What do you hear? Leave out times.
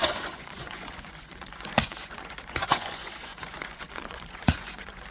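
Irregular crinkling and crackling with many scattered sharp clicks and knocks, denser in places.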